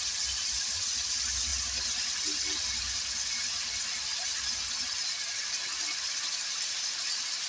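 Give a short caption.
Raw minced mutton frying in hot oil and onion-tomato masala in an aluminium pot.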